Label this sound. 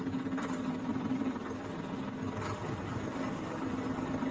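engine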